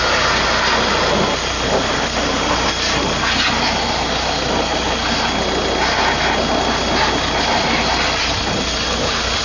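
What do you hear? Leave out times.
Kärcher pressure-washer jet hissing steadily as it sprays cold water over a car engine that is idling from a cold start.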